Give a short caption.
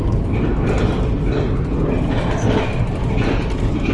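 Channel Tunnel shuttle train carriage running, heard from inside the wagon: a loud, steady low rumble with rattling and clicking.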